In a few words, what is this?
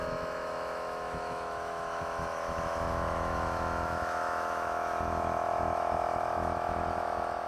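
air compressor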